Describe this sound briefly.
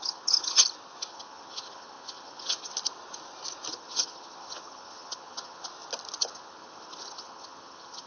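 Great tit pecking at peanuts in a mesh feeder bag: irregular clusters of sharp taps and clicks.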